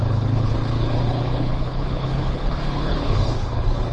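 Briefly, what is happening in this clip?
Honda CB500X's parallel-twin engine running steadily at cruising speed, heard from the bike itself over a broad rush of riding noise.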